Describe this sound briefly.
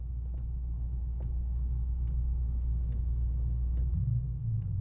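Toyota 1UZ-FE V8 in a Nissan 240SX, heard from inside the cabin, revving up and down while drifting.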